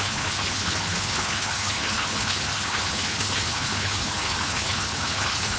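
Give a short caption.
Steady splashing and hissing of running water, with a low hum underneath.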